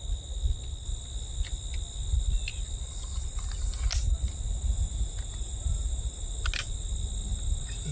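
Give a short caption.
A steady insect chorus holds two continuous high pitches over a low rumble. Scattered sharp clicks and knocks, about eight in all, come from a crossbow being handled and cocked.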